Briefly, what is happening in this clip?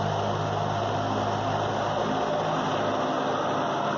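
Loren Sid Turbo 60 wall fan with a 200 W copper-wound motor, running steadily at medium speed: a rush of air with a low motor hum and a faint steady whine.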